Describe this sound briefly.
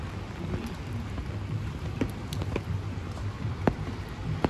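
Rain falling, a steady hiss with scattered sharp taps of single raindrops landing close by.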